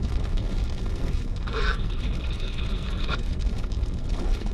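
Road and engine rumble inside a moving truck's cabin. A high, nasal tone sounds for about a second and a half near the middle.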